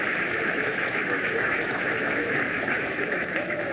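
Children's choir singing, muffled and largely buried under a steady hiss from degraded VHS tape audio.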